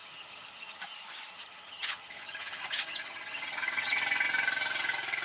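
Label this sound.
insect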